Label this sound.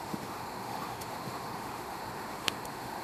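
horse hooves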